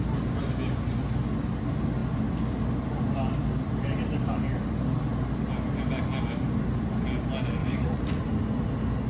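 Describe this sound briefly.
A steady low hum runs throughout, with scattered light clicks and taps from the metal bows of a truck-bed soft top being handled and fitted.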